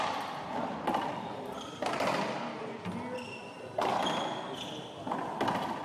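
A racquetball rally: about six sharp, echoing cracks of the racquet striking the ball and the ball smacking the walls. Short high squeals of court shoes on the hardwood floor come between the hits.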